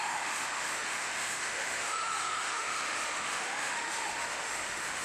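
Audience applauding steadily in an ice rink after a figure-skating routine ends, with a few short high held tones over the clapping near the start and about two seconds in.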